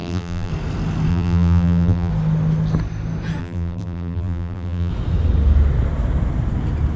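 Diesel city bus running at a stop with a steady low engine hum that grows louder about five seconds in. A few short clicks and a brief hiss sound around two and a half to three and a half seconds in.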